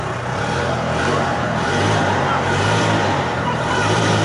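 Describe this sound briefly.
A motor vehicle passing close by.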